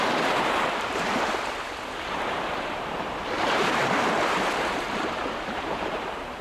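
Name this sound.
ocean waves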